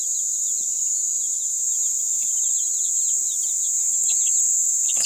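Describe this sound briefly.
Young chicks peeping in many short falling chirps, over a steady high-pitched chorus of night insects, which is the loudest sound.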